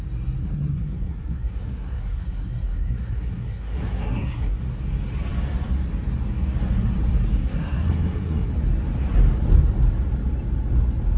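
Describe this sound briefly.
Low, steady rumble inside a car cabin while driving slowly in city traffic.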